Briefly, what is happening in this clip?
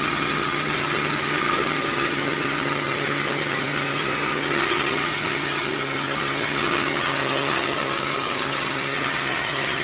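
iRobot Roomba s9+ robot vacuum running: a steady whir of its suction fan and brushes, with a few faint whining tones.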